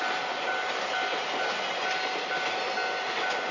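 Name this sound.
freight train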